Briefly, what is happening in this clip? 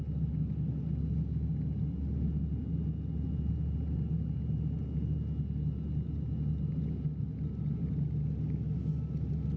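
Propeller airliner's engines and propellers droning steadily inside the cabin during the landing approach: a constant low hum with a faint steady high whine over it.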